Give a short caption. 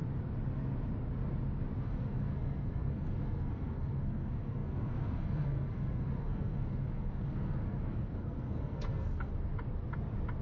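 Mercedes-Benz Actros 1851 truck's straight-six diesel running steadily while driving, a low rumble heard from inside the cab.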